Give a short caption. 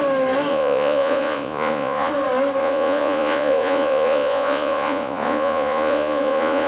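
Sport quad's engine held at high revs, the pitch wavering as the rider spins it on asphalt.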